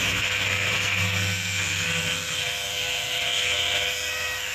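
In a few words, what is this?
hair trimmer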